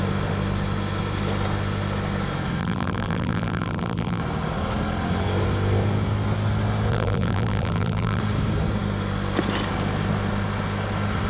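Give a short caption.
2007 Honda Ruckus scooter's 49cc four-stroke single-cylinder engine running steadily under way.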